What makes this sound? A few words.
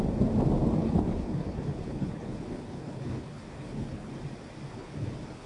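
thunder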